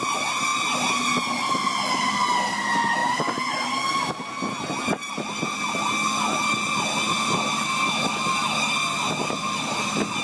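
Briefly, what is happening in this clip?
Fire engine siren heard from inside the cab.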